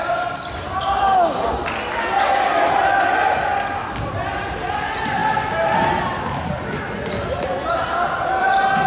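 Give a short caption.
Basketball bouncing on a hardwood gym floor during live play, with many short impacts, against a steady background of spectators' and players' voices echoing in a large gymnasium.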